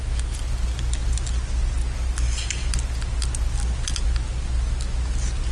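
Light scattered clicks and taps of fingers handling and pressing small parts on a smartphone's display assembly, bunched around two and a half and three and a half seconds in, over a steady low hum.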